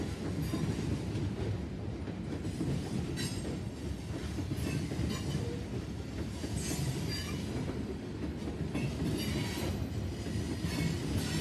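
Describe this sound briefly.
CSX coal hopper cars rolling past at close range: a steady rumble of steel wheels on rail with clickety-clack over the joints. A high-pitched wheel squeal comes and goes.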